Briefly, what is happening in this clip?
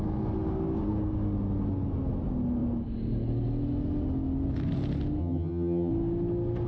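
Nissan Skyline GT-R (BNR34)'s twin-turbo RB26DETT straight-six running hard at racing speed. Its note climbs under acceleration and drops back at each gear change or lift, several times over.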